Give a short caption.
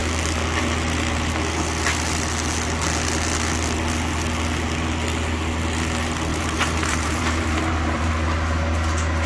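High-voltage transformer humming steadily while the electric arc burns a branching fractal (Lichtenberg) pattern into wet wood. The arc adds faint, irregular crackles over the hum.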